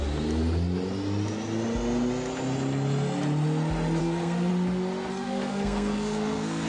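Honda Civic FN2 Mugen Type R's four-cylinder engine pulling hard on a rolling-road dyno during a tuning run, its pitch rising steadily as the revs climb.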